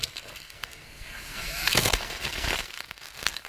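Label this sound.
water splash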